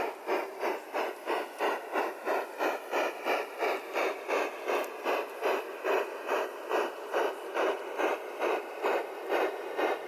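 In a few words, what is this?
model steam locomotive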